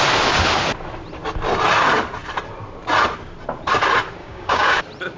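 A series of rubbing, scraping swishes: a longer one at the start, then about four short strokes roughly a second apart.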